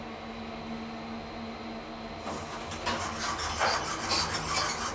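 Elevator car humming steadily, then, about two and a half seconds in, a loud run of rattling and clattering as the elevator's doors open: the sliding glass car doors and the hinged landing door.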